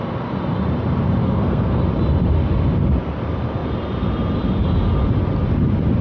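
Jet noise of a Kawasaki C-2 transport's twin General Electric CF6 turbofans as it climbs out after takeoff: a loud, steady rumble with a thin whine over it. The low rumble drops away sharply near the end.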